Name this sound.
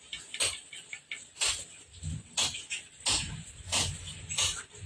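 squirrel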